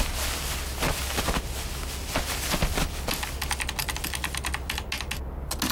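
Typing on a laptop keyboard: scattered key clicks, then a fast run of keystrokes about three and a half seconds in, ending with a couple of separate, harder key presses near the end.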